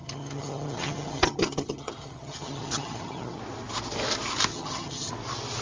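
Clicks and scrapes of a hand tool and metal parts being handled at the end of an armoured cable, with a cluster of sharp clicks about one to one and a half seconds in, over a steady low hum.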